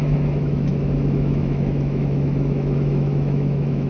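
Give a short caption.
Steady drone of a car driving on a wet, slushy snow-covered road, heard from inside the cabin.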